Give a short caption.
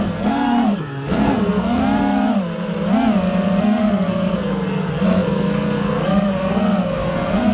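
FPV freestyle quadcopter's iFlight Xing brushless motors and propellers whining, recorded from the onboard camera.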